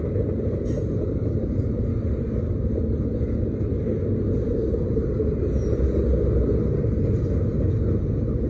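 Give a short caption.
Double-stack intermodal freight train's well cars rolling past close by: a loud, steady rumble of steel wheels on rail, with faint high ticks now and then.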